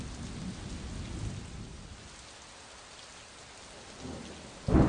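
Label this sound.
thunderstorm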